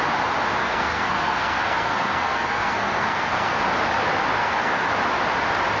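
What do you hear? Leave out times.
Steady road traffic noise.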